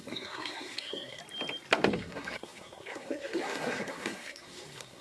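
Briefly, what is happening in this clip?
Canoe paddle strokes.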